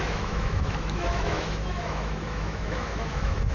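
Wind blowing across the microphone: a steady low rumble, gusting louder near the end.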